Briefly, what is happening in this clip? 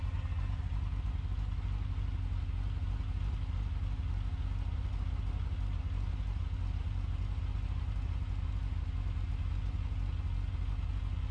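GM LS V8 engine in a VW Beetle idling steadily through its newly installed mufflers.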